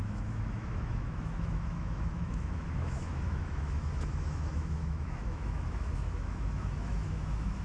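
Steady city road-traffic noise: a continuous low rumble of passing cars, without pauses or standout events.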